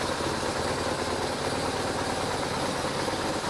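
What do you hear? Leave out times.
BMW R1150RT's air/oil-cooled boxer twin engine idling steadily.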